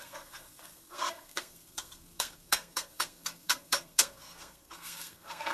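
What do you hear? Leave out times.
Steel griddle scrapers chopping cooked chicken on a Blackstone griddle's hot steel plate: sharp metal clacks in quick irregular runs, with a few scrapes and food sizzling underneath.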